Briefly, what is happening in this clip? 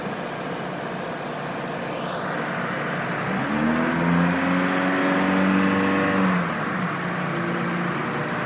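Detroit Diesel engine of a 1988 Trackmobile 95TM railcar mover running steadily as the machine drives.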